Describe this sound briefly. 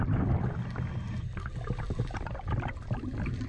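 Scuba diver breathing through a regulator underwater.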